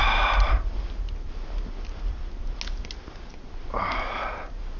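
A man breathing deeply and audibly through a shoulder mobility exercise, breath timed to the movement: two long breaths about four seconds apart. A single sharp click falls between them.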